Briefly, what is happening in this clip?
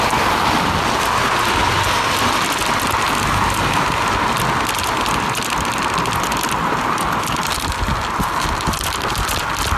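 Wind rushing over the microphone of a moving bicycle, with rattles and clicks as the bike jolts over the road surface.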